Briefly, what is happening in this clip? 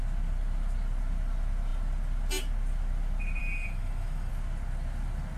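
Steady low rumble of a car's engine and road noise heard inside the cabin in slow traffic.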